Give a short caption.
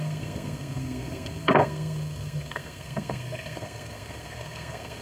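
Small battery-powered toy makeup-brush and beauty-blender washing machine running with a brush held in its spinner.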